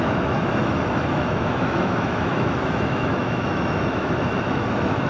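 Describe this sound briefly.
Boeing 737-200's Pratt & Whitney JT8D turbofan engines running at taxi power as the jet rolls slowly past, a steady loud rush with a thin high whine over it.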